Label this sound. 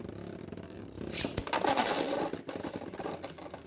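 spinning top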